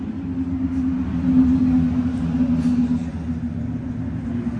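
Ferrari Formula 1 car engine idling steadily, a high, even drone that swells slightly about one and a half seconds in.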